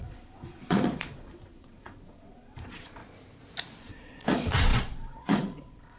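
Scattered sharp clicks and knocks of small hand tools, such as tweezers, being handled and set down on a phone-repair workbench, the loudest cluster a little under four and a half seconds in.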